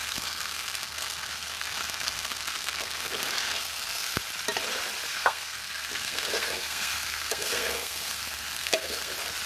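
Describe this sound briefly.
Pasta, chicken and vegetables sizzling in a hot metal wok while a spatula stirs and scrapes through them, with a few sharp clicks of the spatula against the pan.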